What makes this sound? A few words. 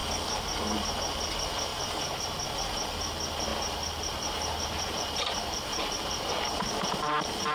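cricket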